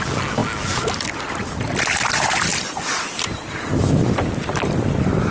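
Water lapping against a plastic kayak hull, with two sharp knocks and a short splashy burst a little past one and a half seconds in.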